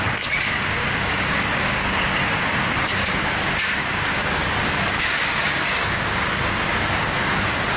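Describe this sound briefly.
Ketchup-bottle packing line running.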